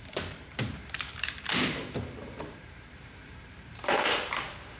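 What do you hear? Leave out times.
Cardboard packaging and small parts being handled and set down on a desk: scattered knocks, thuds and scrapes at irregular intervals.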